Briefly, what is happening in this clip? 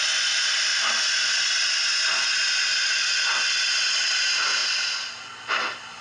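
Sound decoder in a Hornby OO-scale LMS Class 5 (Black Five) model locomotive, playing steam-locomotive sounds through a bass-enhanced speaker. A burst of steam hiss gives way to slow, evenly spaced exhaust chuffs that quicken slightly.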